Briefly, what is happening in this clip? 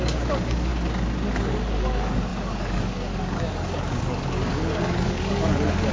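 A vehicle engine idling with a steady low hum, with faint talking in the background.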